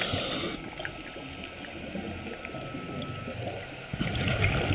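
Underwater breathing through a scuba regulator: a rush of exhaled bubbles fades out in the first second, and another starts about four seconds in, with quieter water noise between.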